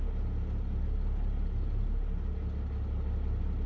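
Truck's diesel engine idling in gear, heard from inside the cab as a steady low drone while the truck backs slowly without throttle.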